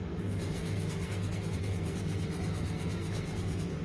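Freshly ground rice flour being sifted through a fine steel flour sieve, shaken with a quick, rhythmic, soft rustle, over a steady low hum.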